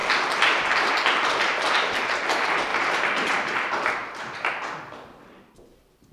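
Audience applauding, a dense patter of many hands clapping that tails off about four and a half seconds in and dies away by six.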